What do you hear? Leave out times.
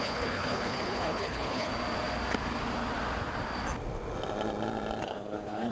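A steady rushing noise.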